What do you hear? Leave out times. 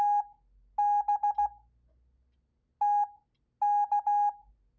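Morse code sidetone from a Vectronics PMT-228 CW trainer: a single steady beep keyed into dots and dashes, spelling out practice text. The letters are sent at Farnsworth spacing for 15 WPM, with long silent gaps between characters.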